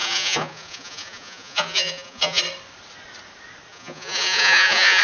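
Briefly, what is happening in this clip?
A putty knife scraping along a plywood seam, smoothing acrylic gap sealer into the joint.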